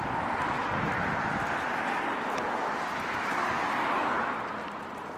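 A car passing on the street, its tyre and road noise swelling and then fading away about four and a half seconds in.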